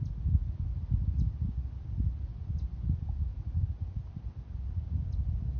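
Wind buffeting the phone's microphone, a gusty low rumble, with a bird's faint high chirps four times, each a quick downward sweep.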